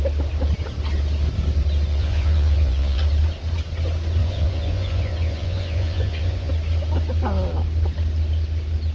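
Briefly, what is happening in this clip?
Young roosters clucking with scattered short calls, a few of them sliding down in pitch, over a steady low rumble.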